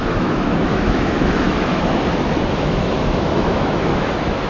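Ocean surf washing onto the beach in a steady rush, with wind buffeting the microphone; it eases slightly near the end.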